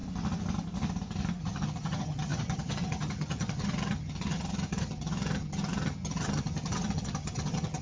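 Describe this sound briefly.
Grudge-race G-body drag car's engine idling steadily, a loud, even running sound with no big revs, with spectators' voices around it.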